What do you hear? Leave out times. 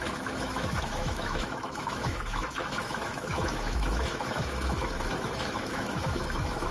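Water from a hose running through a corrugated inlet pipe into a plastic water tank, a steady fill with the tank nearly full.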